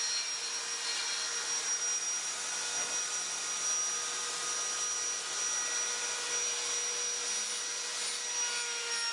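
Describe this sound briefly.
An electric power tool's motor running steadily: a high, even whine over a hiss, its pitch wavering slightly.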